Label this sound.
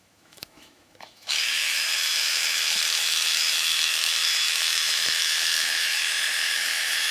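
hair clippers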